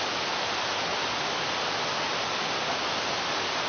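Steady, even rushing of a brook running through a wooded gorge, with no distinct events.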